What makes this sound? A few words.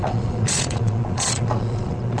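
ratchet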